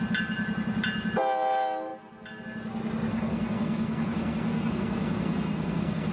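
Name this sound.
train horn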